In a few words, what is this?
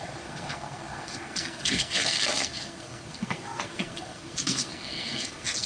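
cabbage leaves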